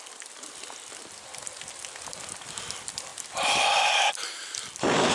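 A man breathing out hard twice: a breathy 'haa' about three and a half seconds in, then a rougher blow about a second later, each under a second long. Faint rustling and small ticks come before them.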